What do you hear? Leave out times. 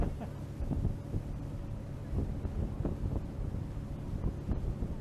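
Outboard motor of a small aluminium boat running steadily under way, a constant engine hum, with wind buffeting the microphone and water rushing past the hull.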